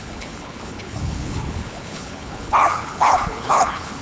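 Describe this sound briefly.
A dog barking in short, sharp barks that come in small groups.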